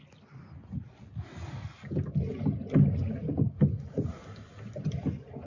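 Small rowboat being rowed with wooden oars: the blades splash and swish in the water, with irregular sharp knocks of the oars.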